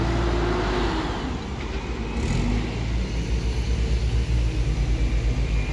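Steady low rumble of a vehicle engine running nearby, with a faint hum that rises over the first second and then drops away.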